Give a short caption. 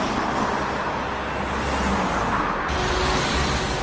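Cars driving past one after another and accelerating away, their engines rising in pitch as they pull off, with tyre and road noise.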